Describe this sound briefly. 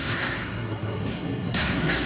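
Épée blades clashing and scraping together as the fencers engage.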